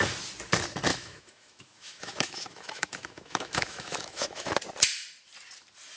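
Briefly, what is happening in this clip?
Handling noise from the camera being picked up and repositioned.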